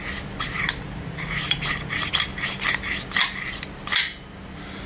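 Small irregular metallic clicks and ticks as a Keihin FCR carburetor body is handled and turned over, with a few sharper clicks in the middle and near the end.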